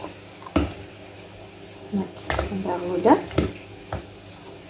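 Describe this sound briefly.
A few short knocks of a metal spoon against the bowl.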